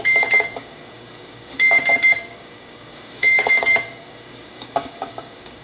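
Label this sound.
multimeter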